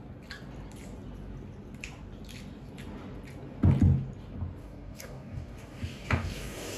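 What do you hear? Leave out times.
Close-up eating sounds: small wet mouth clicks.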